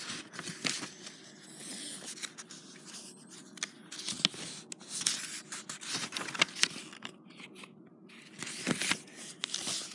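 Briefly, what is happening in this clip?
Paper pages of a book rustling and crinkling as they are handled and turned: a string of short scratchy rustles with a couple of brief pauses.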